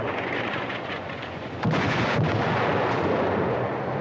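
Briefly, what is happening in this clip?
Artillery shells exploding one after another, each blast sudden and loud with a long rolling rumble as it fades.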